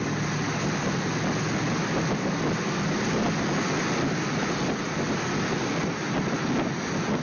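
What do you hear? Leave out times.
Twin MTU diesel engines driving Hamilton waterjets at high speed: a loud, steady low drone over the rush of the churning wake.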